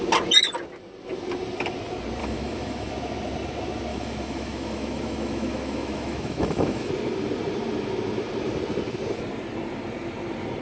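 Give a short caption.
Komatsu PC138US-8 excavator's diesel engine starting.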